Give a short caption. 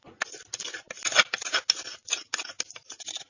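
Pounded fresh maize being scraped out of a mortar, a quick, irregular run of rasping scrapes.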